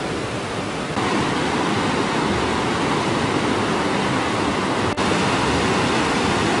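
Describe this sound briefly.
Mountain stream rushing over rocks: a steady hiss of flowing water that jumps abruptly louder or softer several times.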